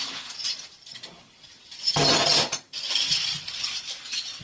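Metal bottle caps clattering and rattling against each other as they are put back into a box. There is a louder burst of clatter a little past halfway.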